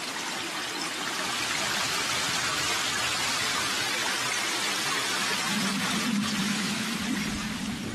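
Small stream of water trickling steadily between ice-rimmed stones. A low wavering hum comes in over it during the last few seconds.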